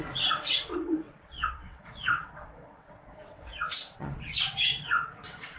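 Budgerigars chirping: short, sharp chirps that sweep quickly in pitch, coming irregularly and bunching into a busier run of chatter a little past the middle.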